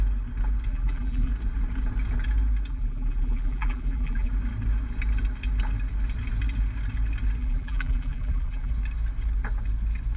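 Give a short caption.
Nissan 240SX (S14) engine heard from inside the cabin, running steadily at low revs as the car rolls slowly, a continuous low rumble with occasional short clicks and rattles.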